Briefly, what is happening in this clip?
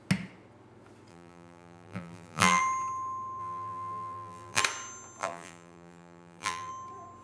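Toy xylophone's metal bars struck with a mallet: four single notes, each ringing out and slowly fading, mostly on the same pitch.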